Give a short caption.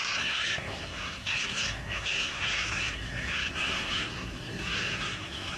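White-eyed parakeet calls.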